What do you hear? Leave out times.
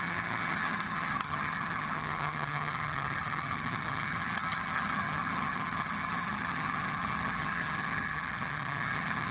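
Ski-Doo snowmobile engine running at speed along a snowy road, with wind and track noise. The engine note drops and climbs back several times as the throttle is eased off and reapplied.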